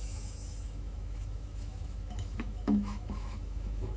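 Brown sugar poured from a plastic cup into a stainless-steel saucepan of water: a soft hiss of pouring granules in the first second, then quieter.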